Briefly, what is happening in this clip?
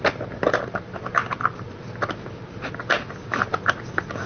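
Plastic dog puzzle toy clicking and clattering irregularly as a black Labrador's nose works its sliding lids and bone-shaped pegs to get at hidden treats.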